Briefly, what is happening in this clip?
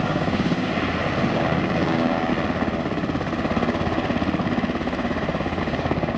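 Sikorsky CH-148 Cyclone helicopter's twin turboshaft engines and rotors running as it taxis: a steady turbine whine over a dense rotor rumble.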